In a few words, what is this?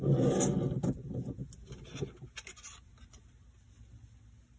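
paper handling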